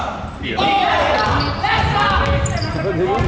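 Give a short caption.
Basketball game on a wooden gym court: the ball bouncing with short sharp knocks, amid players' and spectators' voices calling out, echoing in the hall.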